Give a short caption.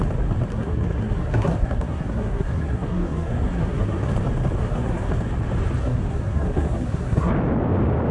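Kymco's engine running steadily under way, mixed with wind noise on the microphone.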